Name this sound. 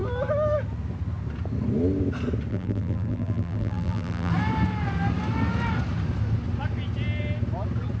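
SUV engine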